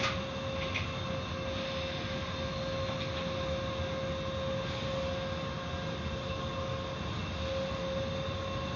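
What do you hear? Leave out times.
Car wash machinery running steadily.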